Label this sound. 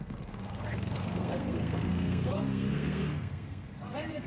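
engine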